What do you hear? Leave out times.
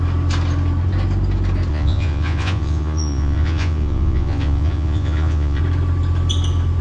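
Excavator's diesel engine running steadily, its pitch shifting slightly a few times, with scattered metal clanks and squeaks from the chained load.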